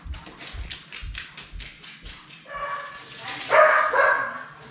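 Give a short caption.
A dog on a wooden floor: light clicking steps.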